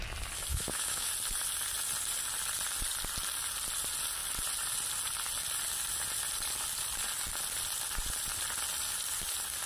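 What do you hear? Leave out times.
Steak frying in oil in a black steel pan over a wood fire.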